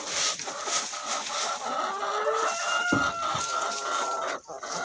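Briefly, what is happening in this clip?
Chickens clucking and calling.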